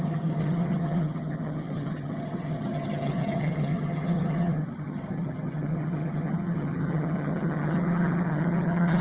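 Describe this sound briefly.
A Chevy K5 Blazer's engine pulls steadily as the truck drives into a mud hole.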